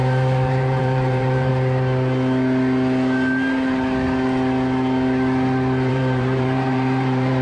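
Leaf blower running continuously at a steady pitch, blasting dry leaves off a wooden deck.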